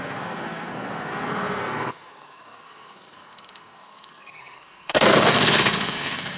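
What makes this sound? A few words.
rifle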